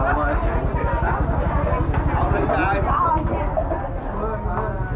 Soundscapes > Other
Sound environment in 'đám giỗ' party. Many people talk. Record use iPhone 7 Plus smart phone 2025.07.04 10:29